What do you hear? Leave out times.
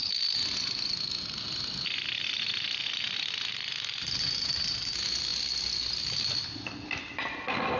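A long chain of small dominoes toppling on a concrete floor: a fast, continuous clatter of clicks.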